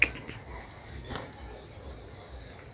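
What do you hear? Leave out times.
A black-naped oriole's wings flapping in short, scattered flurries, with light knocks as it shifts on its rope perch.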